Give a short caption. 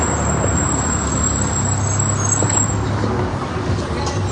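Street traffic: a motor vehicle running nearby.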